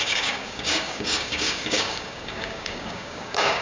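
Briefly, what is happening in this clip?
Art tools (brush, marker, pencil) rubbing and scratching on paper in short strokes.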